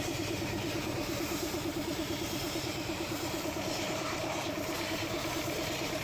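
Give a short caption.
A small motor, the washer pump, hums steadily with a fast pulse.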